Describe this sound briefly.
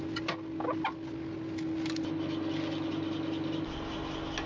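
Wood lathe spinning a bark-covered laburnum log while a gouge roughs it round. The cut starts as a fast, rapid chatter against the uneven surface.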